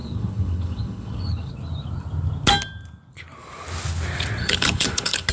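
A single air rifle shot with a short metallic ring, followed about two seconds later by a quick run of half a dozen sharp clicks.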